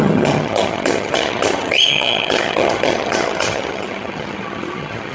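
Rhythmic hand clapping: about a dozen sharp claps in a steady beat of roughly three a second, after a loud burst of noise at the start. A single whistle rises and holds briefly about one and a half seconds in.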